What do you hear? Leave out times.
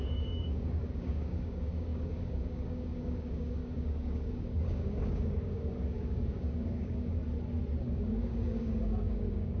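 Interior sound of a Scania OmniCity double-decker bus under way: its nine-litre five-cylinder diesel and ZF Ecolife automatic gearbox give a steady low drone.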